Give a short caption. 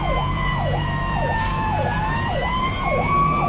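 A fire engine's sirens sound while it runs a call.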